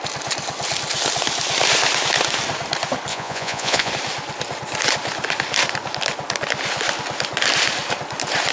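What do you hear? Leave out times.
Scissors cutting open heavy paper fertilizer sacks, with crinkling and rustling of the sack paper and scattered sharp snips, over an engine idling steadily.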